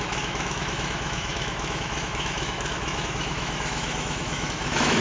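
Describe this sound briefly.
2004 Harley-Davidson Ultra Classic Electra Glide's fuel-injected Twin Cam 88 V-twin idling with a deep rumble through aftermarket Samson exhaust pipes.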